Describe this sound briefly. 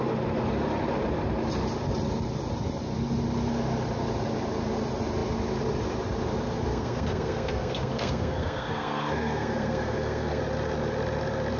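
Kubota B2441 compact tractor's three-cylinder diesel engine running steadily, driving the fan of a 200-litre air-blast blower sprayer as it sprays.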